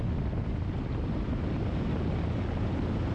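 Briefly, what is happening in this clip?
Wind rushing over the microphone of a moving vehicle.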